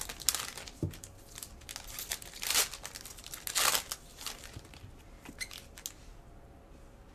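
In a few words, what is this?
card pack wrapper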